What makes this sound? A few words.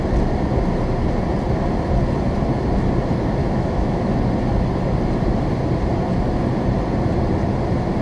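car interior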